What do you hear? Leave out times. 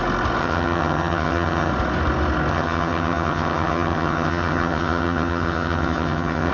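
Steady, unbroken hum of an electric motor running in a workshop.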